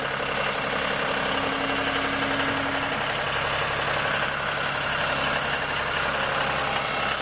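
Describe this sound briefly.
2008 John Deere 5203 tractor's diesel engine idling steadily.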